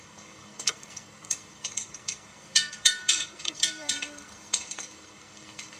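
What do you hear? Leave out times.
Metal clicks and clinks of a socket spanner working the spring bolts of a motorcycle's clutch pressure plate.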